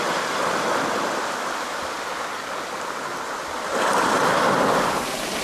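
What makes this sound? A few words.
ocean waves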